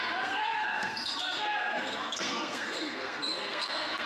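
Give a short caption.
Basketball dribbling and bouncing on a hardwood gym floor, with shouting and voices of players and spectators echoing through the gym. Short high sneaker squeaks come a few times.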